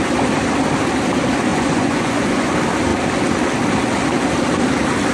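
River water rushing steadily over rocks, cutting off abruptly near the end.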